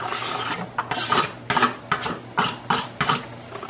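Diced onion and red bell pepper being scraped off a plate into a frying pan: a run of rasping scrapes with several sharp taps in the second half.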